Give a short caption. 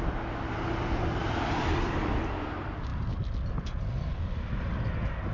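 Motor-vehicle traffic: a steady low engine rumble, with the noise of vehicles swelling and fading several times as they pass.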